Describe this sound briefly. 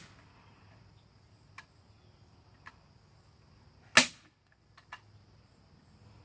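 Sharp clacks of a hand tool fastening wooden lattice skirting: two single clacks.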